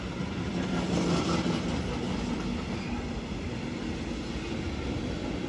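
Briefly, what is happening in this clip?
Container freight train of articulated container wagons rolling past: a steady rumble of wheels on rail.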